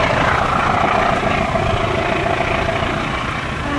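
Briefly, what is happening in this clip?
Passenger train running away along the track, its rumble and rail noise slowly fading.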